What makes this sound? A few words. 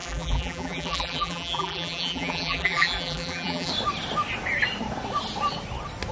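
birds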